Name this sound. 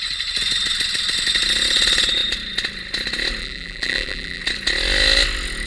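paramotor engine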